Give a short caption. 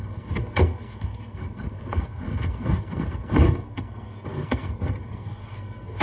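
Scattered knocks and clunks from handling the bare Mazda RX-7 FD body and its fittings, about five in all.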